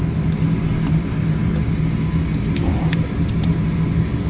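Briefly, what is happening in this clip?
Steady low mechanical hum and rumble from running machinery, with a few faint clicks from hands working wires and pliers.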